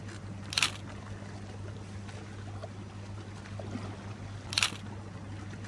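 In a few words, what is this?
camera shutter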